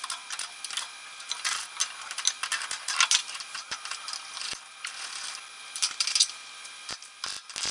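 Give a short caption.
Hand tools and metal parts clicking, clinking and ratcheting on a rear axle as it is stripped down to pull the differential, in fast-forward.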